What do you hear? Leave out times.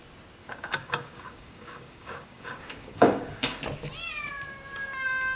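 Light metal clicks and clinks of lathe headstock gears and small parts being handled and fitted onto the spindle.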